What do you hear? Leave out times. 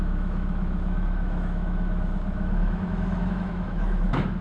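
Merlo 37.10 telehandler's diesel engine running steadily, a constant low hum.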